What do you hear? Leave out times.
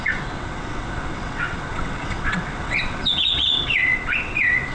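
Male cucak ijo (greater green leafbird) singing in full voice.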